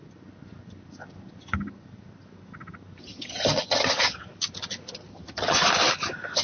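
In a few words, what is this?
paper rustling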